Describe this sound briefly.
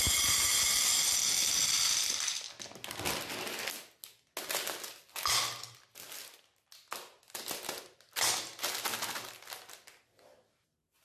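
Shiny plastic Magnum ice cream bar wrappers crinkling and crackling as they are handled, peeled and torn open, in irregular bursts with short pauses.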